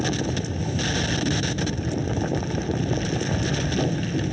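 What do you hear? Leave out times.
Electroacoustic storm composition played back over a hall's loudspeakers: a dense, unbroken wash of wind and water recordings, with violin and horn sounds tossed through it and a few gliding tones.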